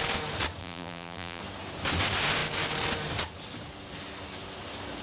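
Vertical granule packing machine running through its cycle: a hiss that stops with a sharp clack just after the start, and another hiss of over a second from about two seconds in that also ends in a sharp clack, over a steady low hum and faint, regular high ticking about three times a second.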